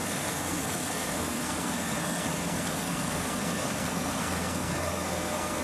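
Kubota DC-93 Extra rice combine harvester running steadily under load as it cuts and threshes rice close by: a loud diesel engine hum with the rush of its cutting and threshing machinery.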